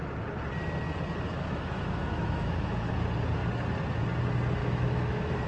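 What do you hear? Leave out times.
Heavy truck's diesel engine running steadily, a low rumble with a hum that shifts pitch a couple of times.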